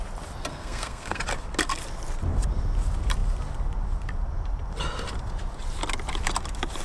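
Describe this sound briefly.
Wind rumbling on the microphone, with scattered knocks and clatter as plastic jerry cans are handled and set against each other.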